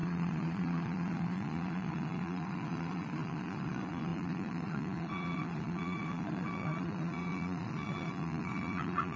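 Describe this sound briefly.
Diesel engine of a Volvo crawler excavator running steadily under load.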